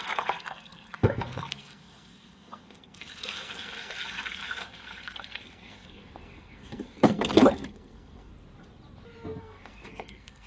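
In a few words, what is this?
pouring water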